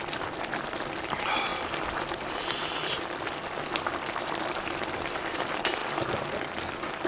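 Pot of army base stew (budae-jjigae) with ramen noodles bubbling on a tabletop burner, a steady crackling simmer of many small pops while chopsticks stir and lift the noodles. A brief hiss about two and a half seconds in.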